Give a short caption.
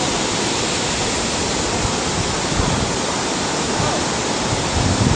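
Waterfall rushing: a steady, even wash of falling water.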